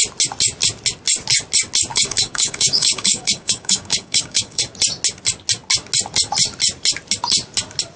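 Two eggs being beaten by hand in an oiled bowl: the utensil clicks and scrapes against the bowl in a fast, even rhythm of about five strokes a second.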